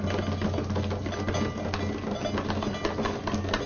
Rain as leaded falling petals (or an ancient sardinian shamanic ritual))
Province of Carbonia-Iglesias, Italy